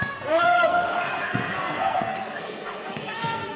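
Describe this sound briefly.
Indoor volleyball in a large hall.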